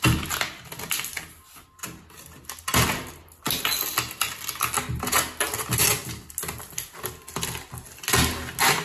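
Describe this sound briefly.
Handling noise: hands moving plastic fittings and cardboard packaging about, a steady run of clicks, rustles and clatter with a few sharp knocks.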